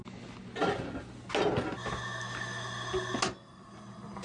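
Chef's knife chopping a red onion on a plastic cutting board: a few sharp knocks, the last the loudest, over a low steady hum.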